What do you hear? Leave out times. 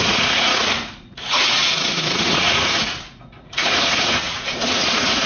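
DeWalt cordless impact wrench hammering on leaf-spring U-bolt nuts in three long runs.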